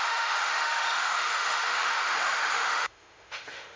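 Handheld router with a pattern bit running and cutting walnut along a 3D-printed template, a steady whine on a second pass to clean up the edge. It stops abruptly about three seconds in.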